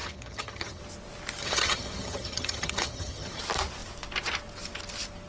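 Thin Bible pages being leafed through by hand: faint, scattered paper rustles and flicks, the sharpest about three and a half seconds in.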